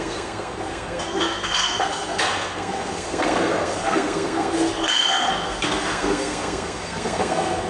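Glass bottles clinking and knocking as they are fed one at a time into a reverse vending machine for bottle deposits: about six sharp knocks at irregular intervals, several with a ringing glassy tone, over steady background noise.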